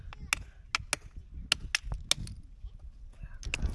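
Hammers knocking on spider conch shells, a quick irregular run of sharp cracks and taps as the shells are broken open to get the meat out.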